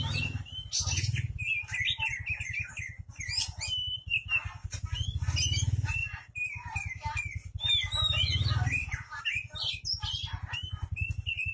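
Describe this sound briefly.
Oriental magpie-robin (kacer) singing a long, varied run of clear whistles, quick trills and sliding notes with barely a pause, over a low hum.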